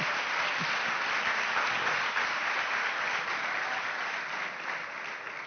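Audience applauding steadily, beginning to die down near the end.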